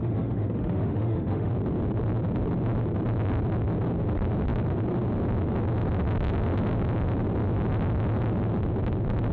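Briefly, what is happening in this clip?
Wind buffeting the microphone of a bike-mounted camera, mixed with tyre rumble on a dirt road, as a mountain bike rolls along: a loud, steady roar.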